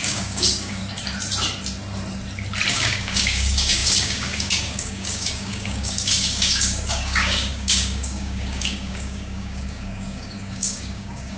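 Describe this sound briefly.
Water from a plastic dipper splashing and trickling over a baby monkey's wet fur as a hand rubs and rinses it, in irregular splashes.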